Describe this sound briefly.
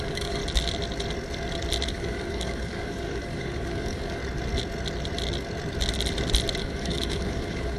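Wind and road rumble on a camera mounted on a moving bicycle, with short light rattles now and then as it rides over the pavement.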